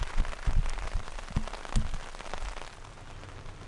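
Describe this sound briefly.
Rain falling on a tent.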